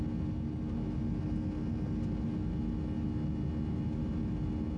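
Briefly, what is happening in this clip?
Cabin noise of a Boeing 737-300 climbing out after takeoff: the jet engines' steady drone heard from inside, with a constant low hum.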